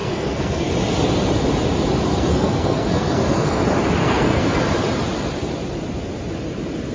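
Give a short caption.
Ocean surf breaking and washing up a sandy beach.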